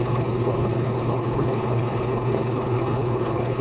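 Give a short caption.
Home-movie film projector running during playback of a silent reel: a steady, unchanging motor hum with light mechanical ticking.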